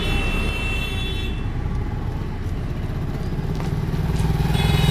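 Motorbike engines running on a street: a steady low hum, with a scooter passing at the start and another motorbike growing louder near the end.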